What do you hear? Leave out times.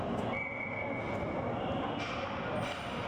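Continuous rumbling din of a ball hockey game in an echoing indoor rink.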